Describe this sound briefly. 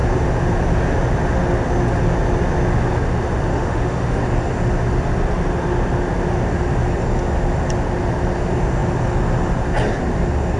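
Metro-North commuter train standing at a station platform, its onboard equipment giving a steady loud hum and rumble with one held tone running through it. A couple of faint clicks stand out.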